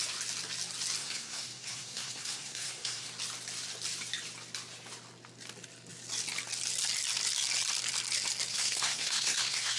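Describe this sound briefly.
Melting ice and salt water sloshing and rattling inside a hand-shaken Ice Cream Magic ice cream maker as it is shaken nonstop.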